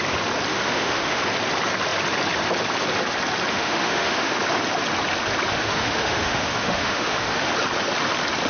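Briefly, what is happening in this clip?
Creek water rushing and splashing over rocks in a small waterfall, close up and steady throughout.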